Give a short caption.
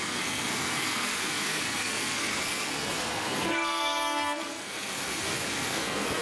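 Tyres of passing emergency vehicles hissing on a rain-soaked road, under a steady wash of rain and traffic noise.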